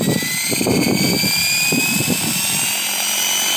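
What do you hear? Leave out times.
Outrage Fusion 50 electric RC helicopter spooling up.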